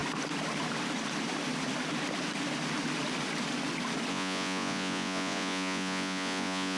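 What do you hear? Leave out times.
Steady rush of rain and running water in a forest stream, with scattered small raindrop ticks.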